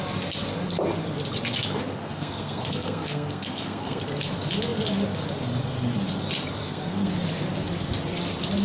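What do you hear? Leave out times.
Water running from a hose and splashing onto a wet concrete floor while a Rottweiler is washed, with small splashes and drips throughout.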